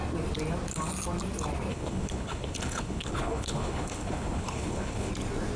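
A person chewing food, with a run of short, irregular crunchy clicks.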